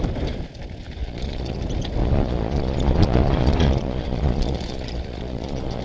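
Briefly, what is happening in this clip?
Mountain bike riding down a rocky trail: the bike rattles and knocks as it rolls over stones.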